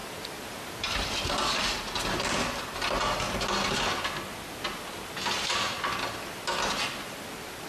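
Metal door handle and latch rattling and clicking, with knocks against a wooden door, as a cat jumps up and hangs on the handle trying to open it. The irregular clicks and thumps start about a second in and die out near the end.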